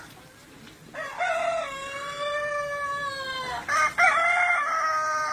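Long-tailed aseel roosters crowing: two long, drawn-out crows back to back, the first starting about a second in and held for over two seconds, the second following straight after it.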